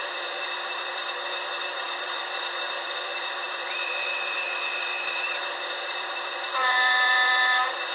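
Sound-fitted model of the diesel locomotive 10001 idling through its small speaker, a steady engine drone. A thin high tone sounds for about a second and a half midway, then a loud horn blast lasts about a second near the end.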